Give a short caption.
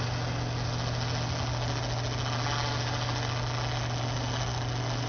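Handheld laser cleaner working rust off a steel chisel blade: a steady hum from the laser unit under a hiss from the beam striking the metal.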